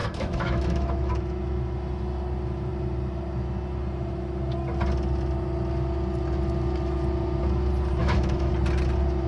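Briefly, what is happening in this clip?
Excavator's diesel engine running steadily with a constant hum, while the bucket digs a ditch with a series of sharp knocks and cracks.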